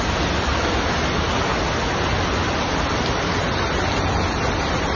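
Torrential rain pouring onto a flooded street: a steady, dense hiss.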